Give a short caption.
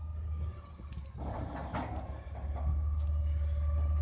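Garbage truck's diesel engine running with a steady low drone and a faint high whine.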